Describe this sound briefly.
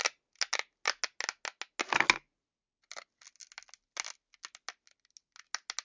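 Velcro ripping apart in short crackly tears as a toy knife and fork pull through play food pieces held together by Velcro discs.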